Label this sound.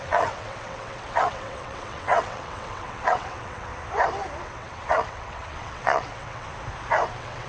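dog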